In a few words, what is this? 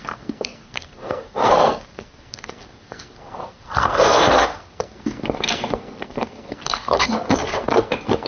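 noodle slurping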